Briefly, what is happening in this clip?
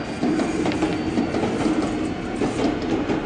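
Shizuoka Railway A3000-series electric train running into a station, its wheels clattering over the rail joints, with a faint falling whine early on as it slows.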